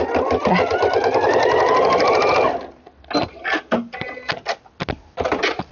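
Electric domestic sewing machine stitching through fabric and zipper tape, picking up speed, then stopping about two and a half seconds in. A run of separate clicks and taps follows as the machine and the work are handled.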